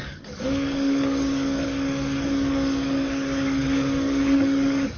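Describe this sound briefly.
Immersion (stick) blender running in cold-process soap batter in a plastic bucket: a steady motor hum at one pitch.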